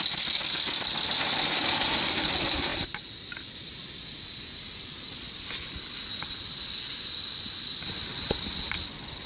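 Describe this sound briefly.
Gauge 1 live-steam KPEV T3 tank locomotive running close by with a goods train.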